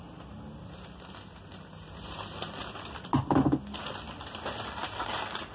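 Plastic courier mailer bag crinkling and rustling as it is handled and opened, with two sharp knocks close together about three seconds in.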